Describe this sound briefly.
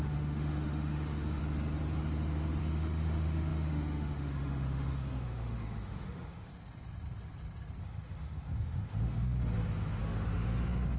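Heavy diesel engine of a construction machine working, its revs rising and falling in several long swells.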